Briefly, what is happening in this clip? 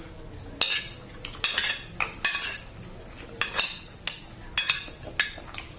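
Metal spoon clinking and scraping against a ceramic plate of rice, repeated sharp clinks in two runs, with close-up chewing in between.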